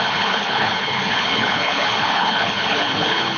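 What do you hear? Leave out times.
Build-A-Bear stuffing machine's blower running steadily, a constant rush of air blowing fluff through the spike into a plush monkey to stuff it.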